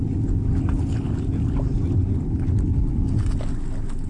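Wind rumbling over the camera microphone on an open boat deck, with a faint steady hum underneath and a few light clicks.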